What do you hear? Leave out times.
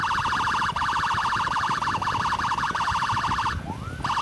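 Emergency escort siren sounding loud and close.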